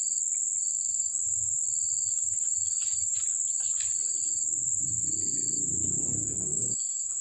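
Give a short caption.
Steady, high-pitched chorus of insects.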